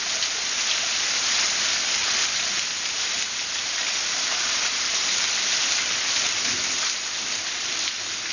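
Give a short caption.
Heavy rain falling steadily in a thunderstorm.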